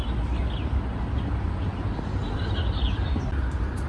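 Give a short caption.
Outdoor ambience: scattered short bird chirps over a steady low rumble.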